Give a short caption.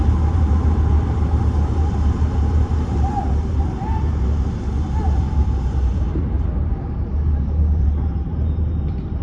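Outdoor construction-site ambience: a steady low rumble.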